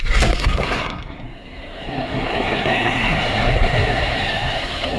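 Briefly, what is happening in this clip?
Wind and water buffeting a camera at the sea surface.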